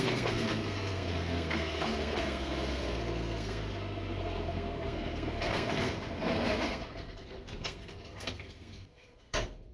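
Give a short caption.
Turbocharged 1500-horsepower Chevette drag car's engine heard from inside the cockpit, running hard, its pitch rising and dropping with throttle and gear changes.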